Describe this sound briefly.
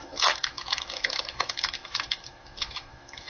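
Foil wrapper of a Pokémon trading-card booster pack being handled and opened.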